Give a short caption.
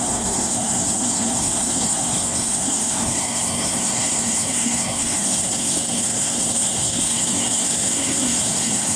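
Csepel MC 1250 CNC machining centre running, with a steady high-pitched hiss over its mechanical noise.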